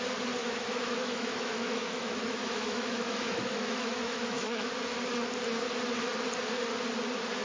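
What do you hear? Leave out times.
Steady hum of many honey bees in flight around an opened hive.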